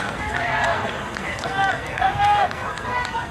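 Several voices shouting and calling out at once across an outdoor soccer field, players and sideline onlookers yelling during play, with no clear words.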